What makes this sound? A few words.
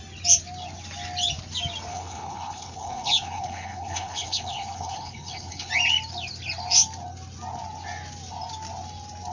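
bird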